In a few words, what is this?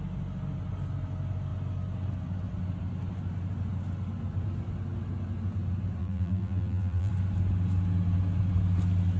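excavator engine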